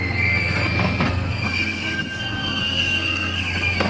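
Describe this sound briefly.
Amtrak passenger cars rolling slowly, wheels squealing in several high wavering tones over a steady low rumble. Irregular clicks and clacks come from the wheels over the rail joints.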